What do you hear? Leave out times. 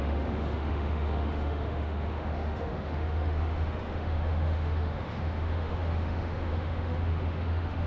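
A car driving.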